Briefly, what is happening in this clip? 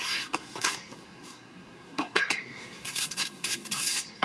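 Steel trowel scraping and smoothing wet cement mortar across a roof-tile mould in quick repeated strokes, with sharp metallic clinks as the blade catches the mould.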